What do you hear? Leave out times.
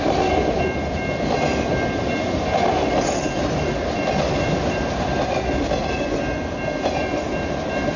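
Freight train cars rolling steadily past, their wheels clicking and rumbling over the rails.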